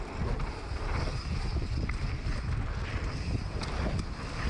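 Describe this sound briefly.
Wind rushing over a helmet-mounted camera's microphone as a mountain bike rides fast down a dirt trail, with a steady rumble and many small knocks from the tyres and bike over the rough ground.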